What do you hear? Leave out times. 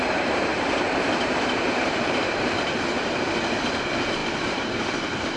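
London Underground train running past close by.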